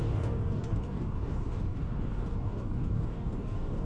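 Steady low drone inside a semi truck's cab while it cruises at highway speed: engine and road noise.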